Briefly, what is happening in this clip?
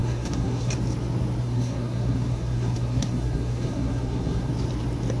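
Sparse small clicks and scrapes of a pointed hand tool poking through tape on a plastic light switch plate, over a steady low hum.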